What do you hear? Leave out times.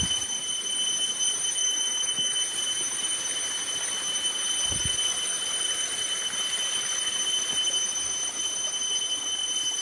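Bathing with a metal bowl: water scooped from a plastic basin and poured over the body, splashing down, over a steady hiss, with a thin steady high tone above it and a few soft low thuds.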